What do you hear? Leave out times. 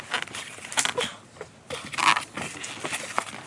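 Foam packing blocks and plastic wrapping scraping, rubbing and crinkling as they are worked loose from around a boxed full-length mirror.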